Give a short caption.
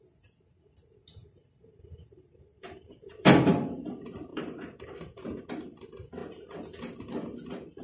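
Hand tools and screws working on a microwave oven's sheet-metal cover as it is fastened back on: irregular metallic clicks, taps and rattling.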